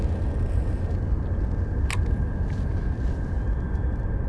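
Low, buffeting rumble of wind on the microphone, with a single sharp click about two seconds in.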